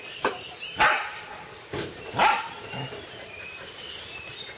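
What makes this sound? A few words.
dog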